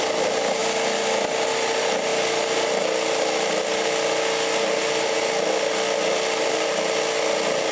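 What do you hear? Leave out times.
Electric drill driving a plastic reciprocating jigsaw adapter, its wood blade sawing through a thick wooden plank. The drill starts suddenly and runs as a steady high whine, with the rasp of the blade cutting.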